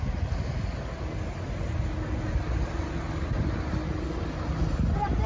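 Wind buffeting the microphone over the steady hum of a boat's engine running, with a few faint voices near the end.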